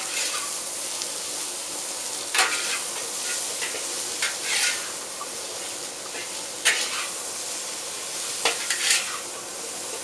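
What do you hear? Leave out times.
Vegetables sizzling as they are stir-fried in a hand-hammered wok over a gas wok burner.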